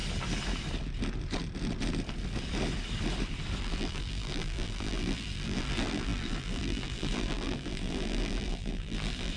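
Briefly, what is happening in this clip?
Wind buffeting a rider-mounted camera microphone, with a steady low rumble and irregular small knocks and rattles from a mountain bike riding over a trail.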